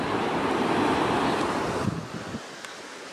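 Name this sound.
ocean surf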